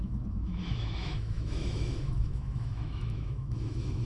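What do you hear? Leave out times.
Sounds of a fishing kayak on the water.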